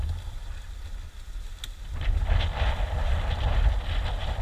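Wind blowing across the microphone, a steady low rumble that grows into a louder hissing gust about two seconds in.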